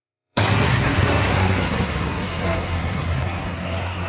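Steady low rumble of road traffic, cutting in suddenly about half a second in after silence.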